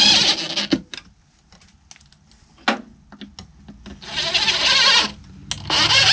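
DeWalt 20V cordless impact driver driving drywall screws into the plywood wall: it runs in a burst that stops about half a second in, then two shorter bursts about four and five and a half seconds in, with a few sharp clicks between.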